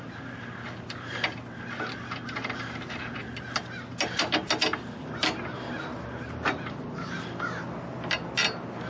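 Wrench working a bolt loose on the underside of a compact tractor: scattered metal clicks and clinks, with a quick run of them about four to five seconds in, over a steady low hum.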